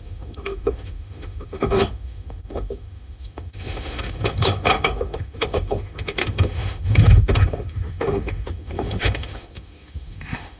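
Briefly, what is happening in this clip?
Irregular metal clicks and clinks as steel flanged head bolts are set by hand into the aluminium cylinder head of a Sea-Doo 951 two-stroke engine during reassembly, with one louder knock late on.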